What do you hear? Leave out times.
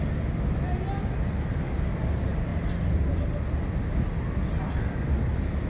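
Steady low rumble of wind on the microphone of a camera mounted on a swinging Slingshot ride capsule, with faint voices murmuring now and then.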